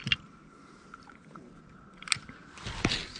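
A few small clicks and crunchy knocks from handling a spinning rod and reel on a boat, the sharpest a little past halfway, over a faint steady high hum.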